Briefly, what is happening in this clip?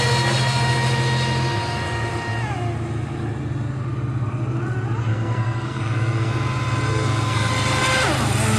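Joysway Invincible Razor RC speedboat running on six cells: its electric motor whines at a high pitch that drops and climbs with the throttle.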